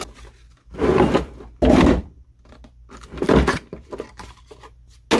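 Paper and cardboard packaging being handled and pulled out, in about five short rustles.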